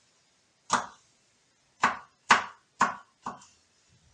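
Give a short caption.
Kitchen knife cutting garlic cloves into large pieces on a wooden cutting board: sharp knocks of the blade striking the board, in short irregular runs with pauses between them.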